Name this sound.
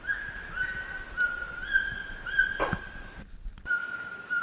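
bird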